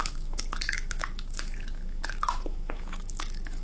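Teeth biting and nibbling the tip of a pen at the lips, making a soft, irregular string of small clicks.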